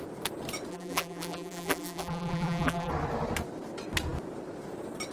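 A steel camping knife chopping into a papaya stem: a series of sharp, irregular chops. A low rumble runs for about a second and a half around the middle.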